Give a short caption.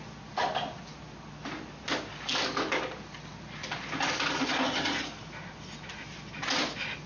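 Handling noises on a dog-grooming table.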